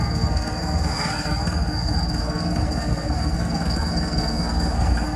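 A steady low engine-like rumble, with a constant thin high whine above it.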